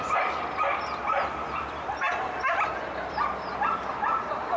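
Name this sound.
dog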